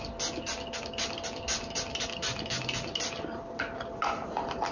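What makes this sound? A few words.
spray bottle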